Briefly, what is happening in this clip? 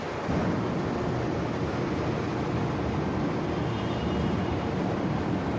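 Steady machinery noise from a running chevron-cleated rubber belt conveyor carrying waste cardboard sheets to the paper pulp system of a fiber cement board production line.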